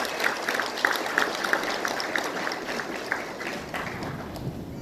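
Audience applauding, a dense patter of many hands clapping that is loudest at first and dies away about four and a half seconds in.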